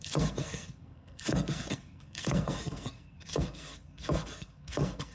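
Chinese cleaver chopping green and red peppers into pieces on a wooden cutting board: separate knocks of the blade on the board, about one a second, coming a little faster toward the end.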